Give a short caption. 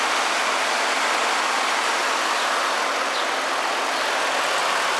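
A 2014 Ford F-150's 5.0-litre Coyote V8 idling steadily under the open hood.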